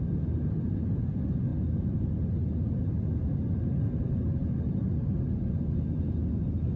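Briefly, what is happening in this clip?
Jet airliner's engines and airflow heard from inside the cabin: a loud, steady low rumble.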